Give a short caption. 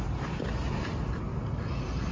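Small clicks and taps of hands handling a plastic phone-mount clamp and its screw, scattered irregularly.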